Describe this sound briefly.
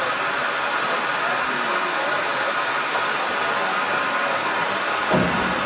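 Steady hiss of steam from the LMS Princess Royal class steam locomotive No. 6201 Princess Elizabeth standing at rest.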